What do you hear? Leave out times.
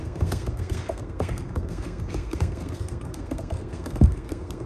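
Typing on a computer keyboard: a steady patter of irregular key clicks.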